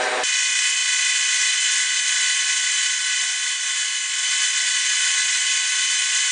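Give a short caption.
Bridgeport Torq-Cut 22 CNC mill running, a steady machine whine.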